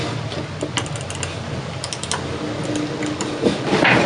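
Light clicks and ticks of small plastic parts and a mouse circuit board being handled and fitted together, with a quick run of ticks about halfway through and a louder tap about three and a half seconds in.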